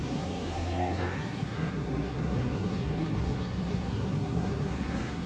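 Open-air ambience: birds call a few times over a low, steady hum of distant traffic, with one stronger swell of engine hum early on.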